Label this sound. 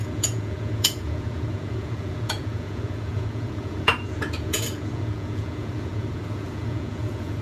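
spoon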